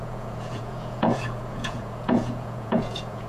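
Three short, dull knocks about a second apart, over a steady low hum.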